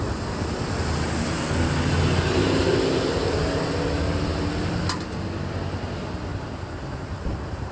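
A light lorry driving past on the road. Its engine grows louder to a peak one and a half to two and a half seconds in, then fades with its drone dropping in pitch. There is a sharp click about four and a half seconds in.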